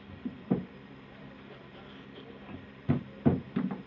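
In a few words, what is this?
tandoor rods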